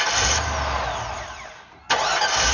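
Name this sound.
car starter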